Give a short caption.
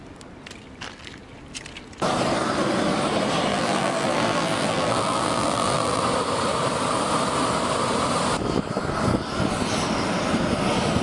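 Handheld propane torch (heat lance) burning with a steady, loud noise as it heats a preformed thermoplastic marking to melt it onto the painted surface.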